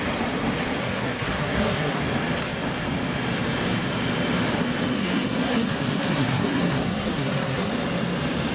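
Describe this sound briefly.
ÖBB class 4020 electric multiple unit pulling into the station: wheels running on the rails under a steady motor hum.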